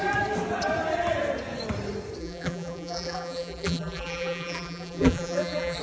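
A basketball dribbled on a hard court, a handful of sharp bounces about a second apart, under players' voices calling out.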